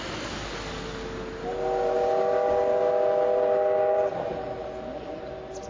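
Ōigawa Railway steam locomotive's whistle blowing: a single tone that swells into a long chord of several notes, held for about two and a half seconds, then stopping about four seconds in with its sound fading away, over a steady rushing background.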